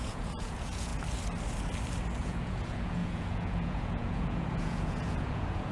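Steady low outdoor background rumble with a faint, even hum and no distinct events.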